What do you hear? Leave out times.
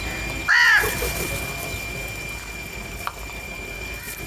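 House crows cawing.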